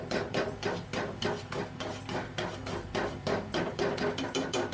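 Wooden spatula tapping and pressing down on a fries-and-egg omelette in a frying pan: rapid, uneven knocks of wood against the food and pan, about four or five a second.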